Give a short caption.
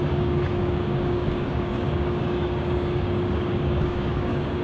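Steady mechanical drone with a constant hum running through it.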